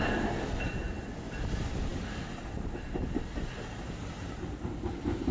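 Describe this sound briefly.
NJ Transit locomotive and multilevel passenger cars passing close by.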